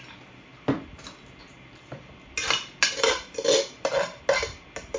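Cutlery clinking and scraping against a dish of fried noodles: one sharp clink about a second in, then a quick run of clinks and scrapes from about halfway on.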